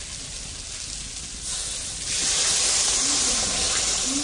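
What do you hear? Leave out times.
Water poured into a hot kadhai of frying crab masala, hissing and sizzling as it hits the hot pan and turns to steam.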